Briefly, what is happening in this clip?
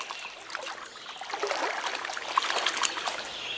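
River water splashing and trickling as dogs wade and swim.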